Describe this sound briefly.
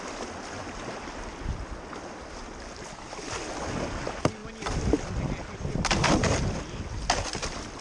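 Rushing water of river rapids around a kayak.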